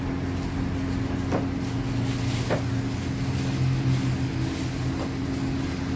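Steady electrical hum of kitchen machinery, with a deeper drone swelling between about one and a half and four and a half seconds in, and a couple of faint taps.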